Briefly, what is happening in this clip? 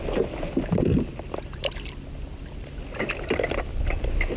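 Wind buffeting the microphone, with knocks and clicks from handling in a canoe while a caught smallmouth bass is held and let go over the side.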